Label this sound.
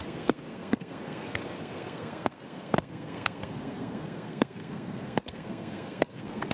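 fireworks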